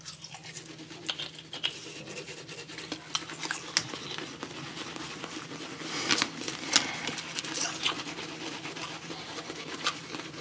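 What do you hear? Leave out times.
Two people brushing their teeth with toothbrushes, a faint, irregular scratchy scrubbing with occasional sharper clicks.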